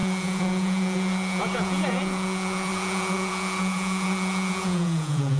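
Corded Hofer Workzone random orbital sander running steadily on plywood, then switched off about five seconds in, its motor hum falling in pitch as it spins down.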